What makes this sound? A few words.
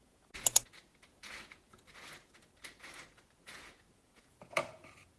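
stylus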